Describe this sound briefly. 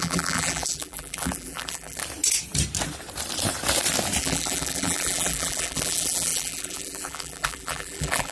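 Plastic shrink wrap crinkling and tearing as it is pulled off a sealed trading-card hobby box, in irregular rips and crackles.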